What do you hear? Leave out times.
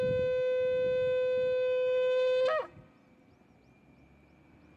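A shofar (curved horn) is blown in three blasts. The first is short and wavering.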